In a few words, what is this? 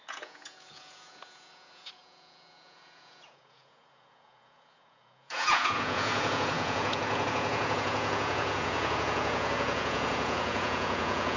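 motorcycle engine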